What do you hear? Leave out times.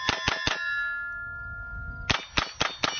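A .22 LR Smith & Wesson M&P 15-22 pistol firing six quick strings of several shots each at steel targets. Each string sets the steel plates ringing with clear, fading tones.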